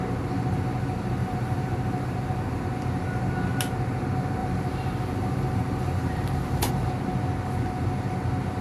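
Steady low mechanical hum with a faint steady whine, and two sharp clicks about three seconds apart as a cleaver slices a raw chicken breast on a wooden chopping board.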